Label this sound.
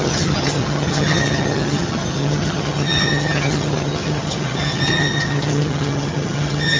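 freight train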